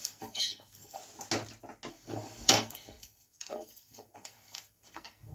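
A spoon stirring and scraping around a pan of thick cooked jaggery mixed with nuts and sesame, with irregular knocks against the pan. The loudest knock comes about two and a half seconds in.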